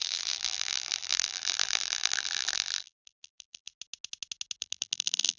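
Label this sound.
frying egg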